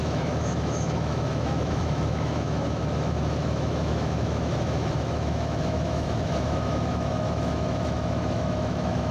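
City transit bus driving along, heard from inside the passenger cabin: a steady low rumble of engine and road noise with a faint whine.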